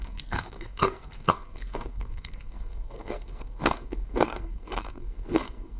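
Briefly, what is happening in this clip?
Ice coated in dry matcha powder being bitten and chewed close to lapel microphones.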